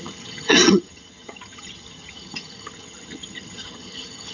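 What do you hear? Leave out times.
Steady insect chorus: a continuous high buzz with faint short chirps repeating over a low background hiss.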